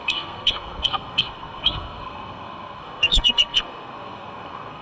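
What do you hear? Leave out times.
Bald eagle calling from the nest.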